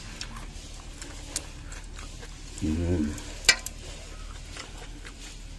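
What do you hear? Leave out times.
A person eating curd rice by hand, with faint wet smacks and clicks of eating.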